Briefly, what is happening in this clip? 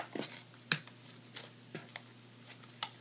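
Fluffy butter slime made with PVA glue and shaving foam, pressed and poked with the fingers, giving scattered sharp clicks and pops.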